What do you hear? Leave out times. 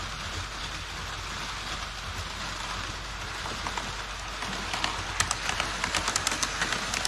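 HO-scale model trains running on KATO Unitrack: a dense, rapid patter of wheel clicks over the rail joints.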